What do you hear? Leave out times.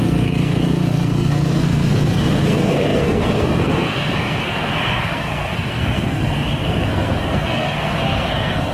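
Airbus A319's CFM56 turbofan engines running at taxi power.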